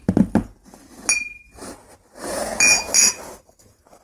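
Glass beer bottles knocking down onto a table and clinking against each other as three are set in a row. First a few dull knocks, then a clink that rings on briefly, then two sharp ringing clinks close together about three seconds in.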